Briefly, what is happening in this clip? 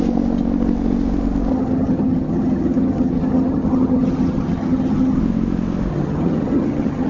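A steady low hum over a rumble, like a motor or engine running, with a few faint clicks.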